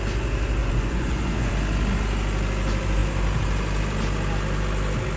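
Yacht's port generator running steadily just after starting, with a loud, even low hum. It has been started to test a newly fitted cooling-water impeller.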